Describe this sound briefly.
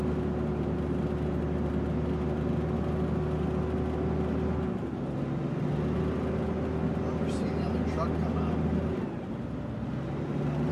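Dump truck's diesel engine heard from inside the cab, running steadily while driving.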